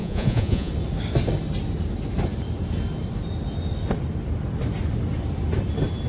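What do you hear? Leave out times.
A moving passenger train, the 12336 Bhagalpur Express, heard from aboard: its wheels rumble steadily on the rails, with irregular clicks and clanks as they cross rail joints and points.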